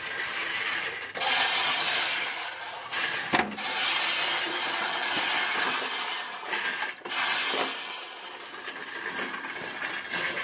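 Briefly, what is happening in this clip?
Sun Joe reel lawn mower cutting tall grass.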